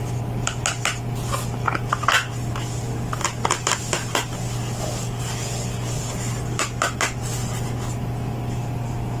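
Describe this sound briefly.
Hard plastic toy handbag handled, opened and closed on its hinged lid.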